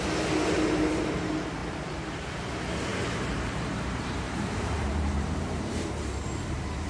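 Road traffic going by, with vehicle engine noise swelling about half a second in and again around four and a half to five and a half seconds in.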